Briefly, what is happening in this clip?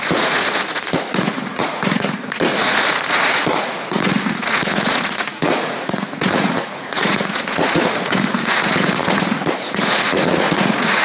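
Aerial fireworks in a finale barrage: bursts going off in rapid, overlapping succession with crackling, hardly a pause between bangs.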